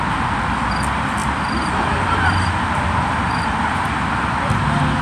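Steady outdoor background noise with a low hum, and a cricket giving five short, high chirps about half a second apart between one and four seconds in; a few faint ticks.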